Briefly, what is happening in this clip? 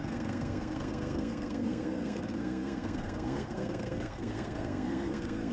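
KTM 300 XC two-stroke dirt bike engine running under load, its pitch rising and falling again and again as the throttle is opened and rolled off, with a few short dips where the throttle is chopped.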